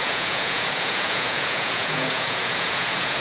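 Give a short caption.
Heavy rain pouring steadily onto a flooded road: a dense, even hiss.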